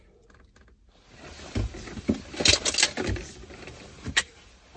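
Plastic bottle being handled and its cap twisted: a run of clicks, crackles and knocks lasting about two seconds, starting a little before halfway, with one more knock about a second later.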